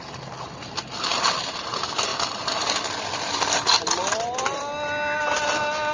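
A plastic toy car pushed by hand along a rough concrete ledge, its wheels grinding and rattling. About three and a half seconds in, a pitched tone rises in and then holds steady.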